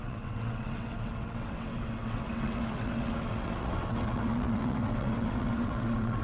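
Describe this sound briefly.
Fendt 724 tractor's six-cylinder diesel engine running steadily under load as it pulls a potato planter past.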